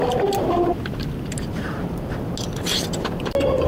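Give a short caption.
Eating sounds: chewing, with light clicks of metal chopsticks and a spoon against a pan of stew.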